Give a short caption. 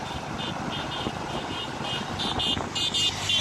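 Steady wind rush and engine and road noise while riding a two-wheeler along a highway.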